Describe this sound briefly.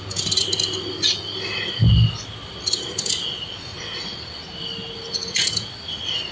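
Scissors snipping through folded cotton fabric: faint, scattered clicks of the blades closing.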